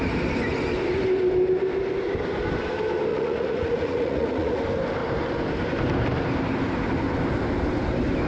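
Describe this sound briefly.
Racing go-kart running at speed, a steady motor tone over rolling noise.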